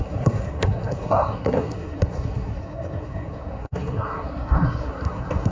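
A football struck hard with a kick about half a second in, then a sharper smack about a second later as the ball meets the goalkeeper, followed by a few lighter knocks of the ball.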